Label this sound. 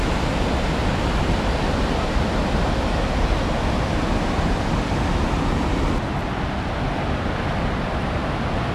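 river rapids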